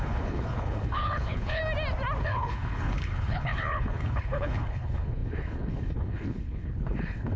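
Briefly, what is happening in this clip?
Wind buffeting a head-mounted action camera's microphone at a gallop, a steady loud rumble, with the horse's galloping hoofbeats underneath.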